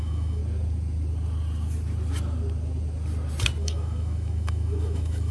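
A small screwdriver prying at the seal of a radial ball bearing in a mower spindle housing, making a few light clicks. A steady low hum runs underneath.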